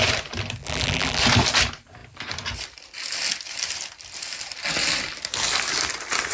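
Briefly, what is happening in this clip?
Packaging crinkling and rustling as items are handled close to the microphone.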